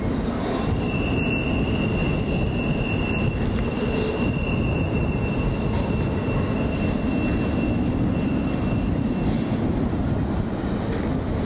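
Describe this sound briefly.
Freight train rolling past with a steady, loud rumble of wheels on rail.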